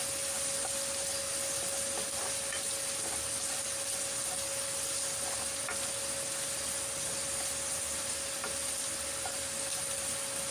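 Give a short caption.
Ground beef and garlic sizzling in oil in a ceramic-coated frying pan while a plastic spatula stirs and scrapes through them.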